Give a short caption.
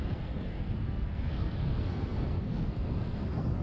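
Heavy wind buffeting a bicycle-mounted camera's microphone while riding at about 19 mph on a gusty day: a steady, dense low rumble with a fainter hiss above it.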